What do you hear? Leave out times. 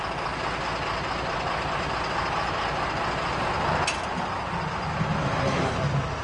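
Steady motor-vehicle noise.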